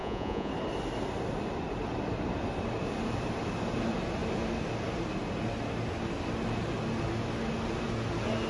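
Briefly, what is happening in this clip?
An Alstom R160A New York City subway train pulling into a station.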